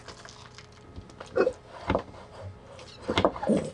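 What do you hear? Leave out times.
GAK putty squelching in a Frrrrt Bucket toy cup as its plunger is worked, letting out a string of short fart-like noises.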